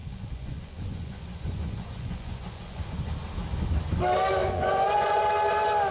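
CT273, a Kawasaki-built C57-type steam locomotive, approaching with a low rumble, then sounding its steam whistle in one long, loud blast starting about four seconds in, its pitch rising slightly soon after it begins.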